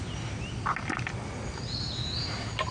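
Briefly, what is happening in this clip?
Scattered sharp clicks and clacks of crab shells and legs knocking against each other and the wooden board as they are handled.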